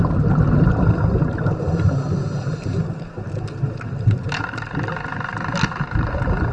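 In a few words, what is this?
underwater bubbles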